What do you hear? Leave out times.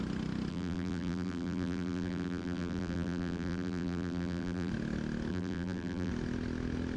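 Briggs & Stratton LO206 four-stroke single-cylinder kart engine at racing speed.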